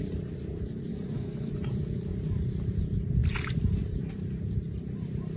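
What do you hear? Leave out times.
Water pouring and dripping off a gill net as it is hauled hand over hand out of a pond, over a steady low rumble.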